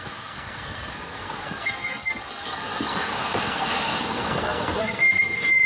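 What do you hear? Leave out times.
Ffestiniog Railway Double Fairlie narrow-gauge steam locomotive 'David Lloyd George' running past with its train, the rumble of its wheels growing louder as it nears.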